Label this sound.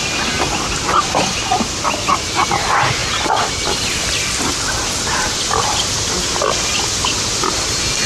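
pig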